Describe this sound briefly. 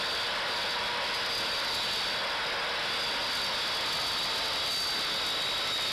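Electric power saw running and cutting with a loud, steady high whine, measuring about 80 dB at one metre.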